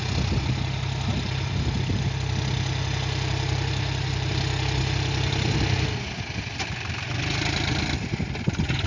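A John Deere farm tractor's diesel engine runs steadily while pulling a tillage implement. Its even low note weakens and turns rougher about five and a half seconds in as the tractor turns.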